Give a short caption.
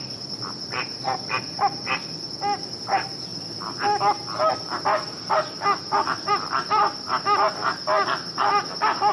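A flock of flamingos calling.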